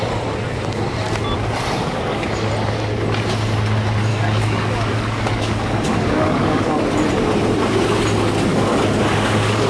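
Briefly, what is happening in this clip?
Steady low hum of a detachable high-speed quad chairlift's terminal machinery at the loading station, under a constant wash of noise as the chairs run through. Indistinct voices of people in the lift line sound beneath it.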